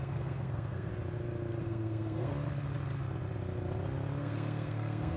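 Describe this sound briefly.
Old snowmobile's engine running as the sled travels along a groomed trail.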